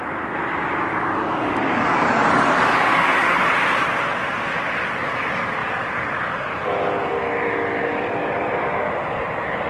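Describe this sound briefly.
Steady rumble of distant vehicles.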